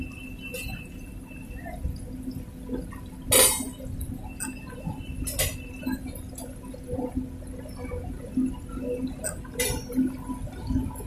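Floodwater running over a railway track, a low steady rush with a faint hum beneath. Sharp clicks and drips break through it, the loudest about three seconds in and others about five and nine seconds in.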